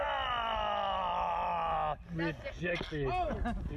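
A person's long, drawn-out vocal cry, held for about two seconds and slowly falling in pitch. Then excited voices, and a single sharp clack about three seconds in, typical of a hard plastic croquet ball being struck.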